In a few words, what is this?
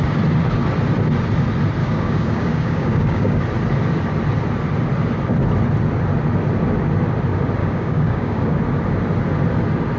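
car road noise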